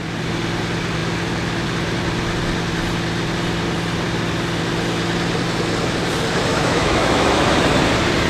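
Outdoor city background noise: a steady low engine drone over a wash of traffic noise, building a little around seven and a half seconds in and easing near the end.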